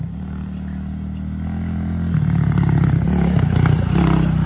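Honda TRX450R quad's single-cylinder four-stroke engine running at low revs. About two seconds in it jumps louder and close by, with the revs rising and falling under light throttle.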